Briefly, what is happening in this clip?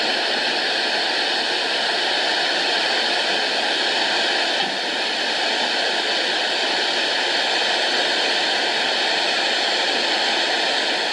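Flash-flood water rushing through a narrow rock canyon, a steady dense rushing noise with no break.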